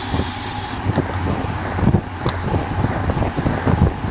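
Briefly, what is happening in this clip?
Wind buffeting a bicycle-mounted action camera's microphone at road-race speed, near 50 km/h, with the rush of road bike tyres on asphalt.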